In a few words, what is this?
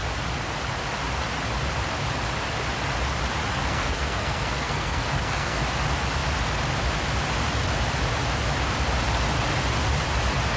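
noise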